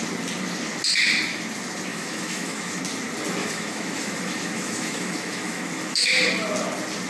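Two sharp clicks of a dog-training clicker, about five seconds apart, each with a short echo. Each click marks the puppy holding its stay as the trainer moves, ahead of a treat.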